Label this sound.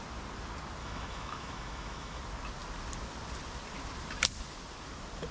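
buzzer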